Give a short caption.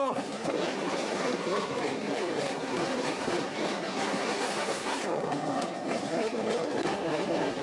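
Freight train rolling along, heard from aboard a car: a steady rumble and clatter of wheels on rail.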